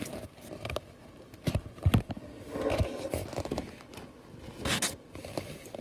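Handling noise from the recording iPad being moved and set in place: irregular knocks, scrapes and rubbing close to the microphone, loudest about one and a half seconds in.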